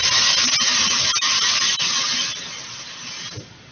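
A loud, steady hiss that drops a step about two and a half seconds in, then cuts off suddenly near the end.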